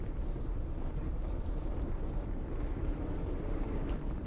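Bicycle rolling over cobblestones, its tyres and frame rumbling and rattling steadily, with wind buffeting the camera microphone.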